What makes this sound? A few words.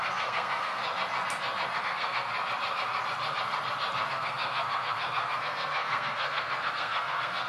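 steam locomotive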